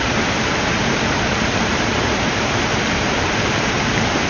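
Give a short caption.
Small waterfall.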